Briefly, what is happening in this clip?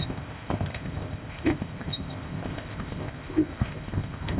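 Water rushing and splashing along the side of a small boat under way.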